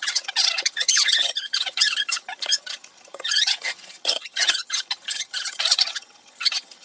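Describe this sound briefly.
Silicone spatula and a metal spoon scraping thick cream cheese off a stand mixer's wire whisk and the sides of its stainless steel bowl, with the mixer stopped: irregular squeaks, scrapes and light clinks.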